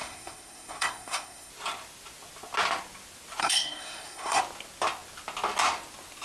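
Sheet-metal cover of a fluorescent light fixture clanking against the fixture housing as it is pressed and shifted into place: a string of separate metallic knocks, one a little before the middle ringing briefly.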